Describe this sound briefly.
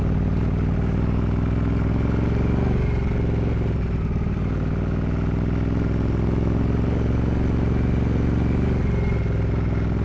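Ducati Multistrada 1200S's L-twin engine under way.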